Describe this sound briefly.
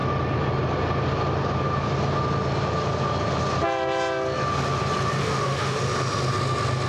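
BNSF diesel freight locomotives approaching and passing close with an intermodal trailer train.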